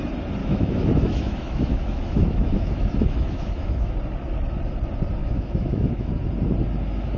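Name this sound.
truck engine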